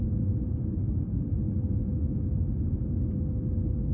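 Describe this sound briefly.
Steady low rumble of engine and airflow noise inside the cabin of an Airbus A321neo airliner on approach to landing, with a faint steady hum that fades out and back in.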